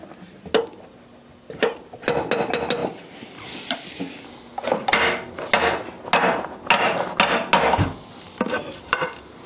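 Hammer taps on the input shaft bearing of a Ford 4000 tractor, sharp metal-on-metal strikes with a short ring. They come a few at a time early on, then in a quicker irregular run for several seconds. The bearing is being driven back along the shaft to free it from its retainer plate.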